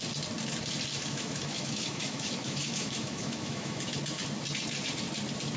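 Lemon pepper seasoning shaken from a spice shaker, the granules pattering in a quick, irregular stream of soft ticks onto salmon fillets and the paper beneath.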